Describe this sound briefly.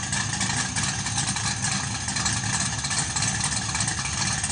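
A 421 cubic-inch stroker LS V8 in a 1975 Buick LeSabre starts up and runs loud.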